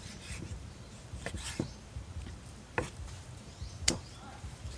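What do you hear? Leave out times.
Large kitchen knife cutting through raw beef and knocking on a wooden chopping board.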